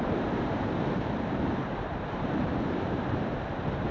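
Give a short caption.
Loud, steady rush of wind buffeting the microphone of a camera on a road bike riding fast on a wet road.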